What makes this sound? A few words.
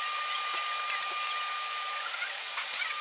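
background hiss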